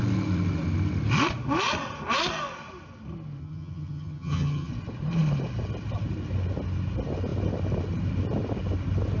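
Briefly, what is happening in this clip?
Ferrari F12 Berlinetta's V12 running through a catless downpipe and valved catback exhaust with quad tips.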